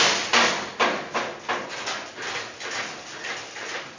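Newly fabricated steel running board on its brackets knocking and clanking as a man steps up and bounces his weight on it, a quick run of knocks about two a second, loudest at first and then tapering. The board holds firm under the load.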